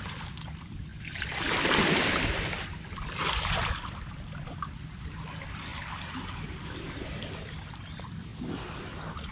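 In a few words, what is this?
sea waves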